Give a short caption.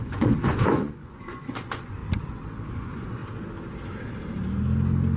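Footsteps and scuffs on a debris-strewn floor.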